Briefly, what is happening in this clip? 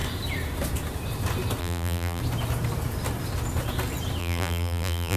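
Birds calling: repeated short chirps that slide downward, over a steady low background with scattered sharp ticks.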